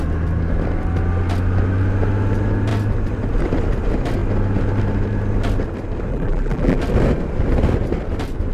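Touring motorcycle's engine running steadily at highway cruising speed, heard from the rider's seat with wind and road noise rushing past the windscreen.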